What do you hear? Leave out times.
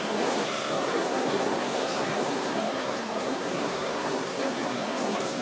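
Steady rain falling against a window, an even rushing hiss with a few sharp ticks of drops.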